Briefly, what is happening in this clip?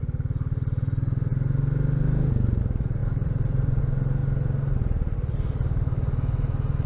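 Royal Enfield Classic 350's single-cylinder engine and exhaust running at road speed, the low note shifting in pitch a few times as the bike speeds up and slows.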